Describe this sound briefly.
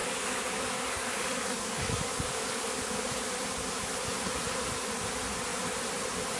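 Steady buzzing hum of a honeybee swarm entering a new hive box, the bees at the entrance fanning their wings to call the rest of the swarm in.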